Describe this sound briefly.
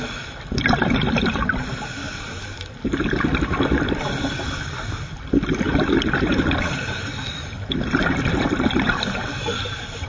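Scuba diver's regulator breathing, heard underwater through the camera housing.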